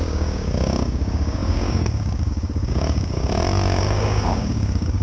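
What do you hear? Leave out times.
Suzuki dual-sport motorcycle engines running: one idles steadily close by while another revs up and down repeatedly as it climbs a rooty trail.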